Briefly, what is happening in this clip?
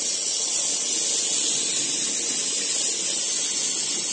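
A few faint rustles and clicks.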